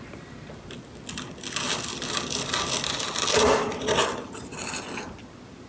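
Metal spoon cutting through a set chocolate ganache layer into soft custard and scooping it up: a wet scraping sound lasting about four seconds, with one louder scrape near the middle.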